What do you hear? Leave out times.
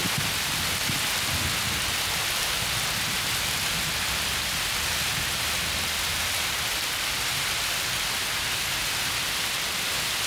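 Steady heavy rain hissing throughout.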